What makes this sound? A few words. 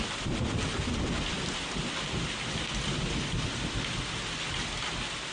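thunderstorm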